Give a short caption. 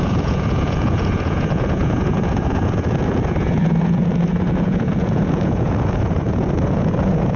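Yamaha VMAX HPDI two-stroke V6 outboard running at high speed, around 98 mph, pushing a Hydrostream hull. The engine is loud and steady, mixed with wind buffeting on the microphone and the hiss of spray.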